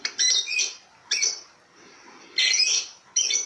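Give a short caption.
Budgerigar chattering: quick high chirps and short calls, with several longer runs of rapid warbling.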